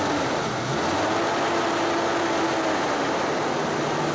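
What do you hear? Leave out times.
A car engine idling.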